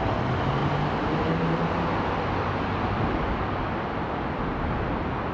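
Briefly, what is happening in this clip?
Steady street traffic noise from passing vehicles, continuous and even throughout.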